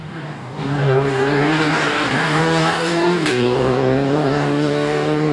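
Rally car engine running hard at high revs, its pitch stepping down twice, with a sharp bang about three seconds in. The sound breaks off near the end.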